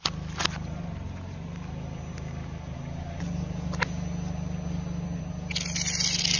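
A car engine idles with a steady low hum, with a few light clicks. About five and a half seconds in, an aerosol can of shaving foam sprays with a loud hiss for about a second and a half.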